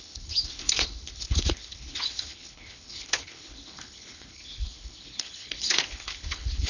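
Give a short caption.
Dry bamboo twigs and stems rustling and crackling as a hand pushes into a dense bamboo clump, with irregular short clicks and snaps.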